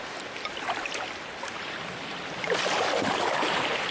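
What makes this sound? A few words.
whale blow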